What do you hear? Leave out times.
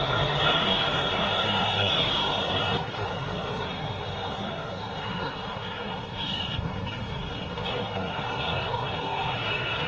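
A pack of motorcycles running together, with voices and long, steady high-pitched tones over the engine noise.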